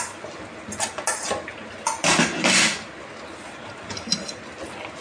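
Kitchenware clinking and knocking as chopped salad vegetables are tipped from a plate into a bowl: a few light clicks, then two louder knocks between two and three seconds in.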